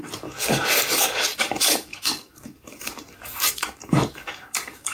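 A man chewing and biting food close to the microphone: irregular crunching bites and chewing noises.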